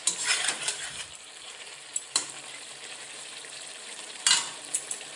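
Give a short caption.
Eggplant and pork stir-frying in a metal wok: a steady sizzle.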